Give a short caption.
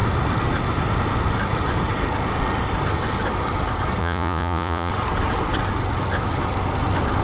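Honda CG 160 Fan's single-cylinder four-stroke engine running steadily at cruising speed on a dirt road, with wind rushing over the microphone and a few faint ticks.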